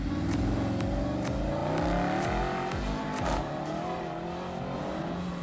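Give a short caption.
Sports car engine accelerating through a junction.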